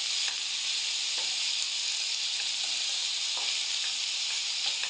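Crumbled longaniza sausage sizzling steadily in a frying pan as it cooks and gives off its juices, with a few light scrapes of a knife being stirred through it.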